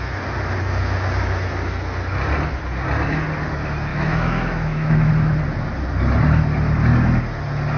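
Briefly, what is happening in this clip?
Boat engines running hard under load, pushing against the current through a sluice gate, over the constant rush of water pouring through the gate.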